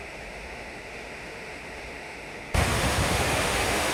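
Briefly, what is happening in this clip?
Fast mountain river rushing over rocks in rapids, a loud, steady rush of white water.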